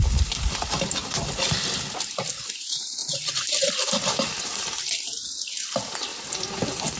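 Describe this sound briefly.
Eggs with chopped greens sizzling in oil in a large metal wok, with a metal spatula scraping and tapping against the pan.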